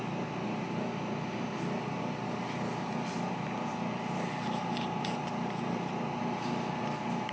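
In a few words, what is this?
hum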